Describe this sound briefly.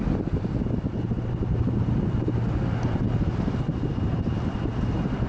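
Wind buffeting the microphone over waves washing along the shore, with a low steady hum from a passing boat's engine.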